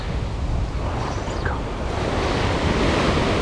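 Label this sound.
ocean surf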